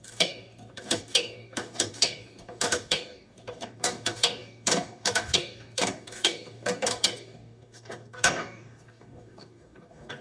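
Hand ratchet wrench clicking in short irregular runs while tightening the bolts that hold the brake assembly under a Speed Queen washer; the clicking thins out to a few faint clicks about eight seconds in.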